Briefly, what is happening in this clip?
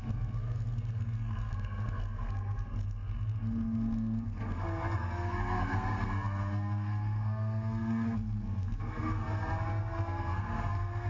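Race car engine heard from inside the open cockpit at full throttle, its pitch climbing repeatedly as it pulls through the rev range.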